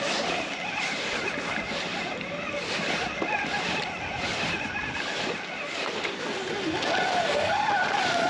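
Sea water washing and lapping against a rocky shore in irregular surges, with a faint wavering hum that grows louder near the end.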